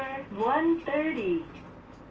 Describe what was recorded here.
Bus to to Hakone-Yumoto. Recording with Olympus DM-550